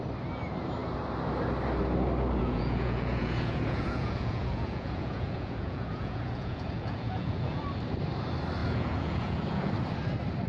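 Ocean surf breaking steadily on a sandy beach, with a low rumble that swells twice: once a couple of seconds in and again near the end.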